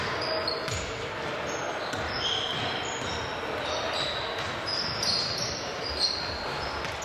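Basketball game on an indoor hardwood court: a ball bouncing with dull thuds, short high sneaker squeaks, and players' voices over the steady hubbub of a large hall.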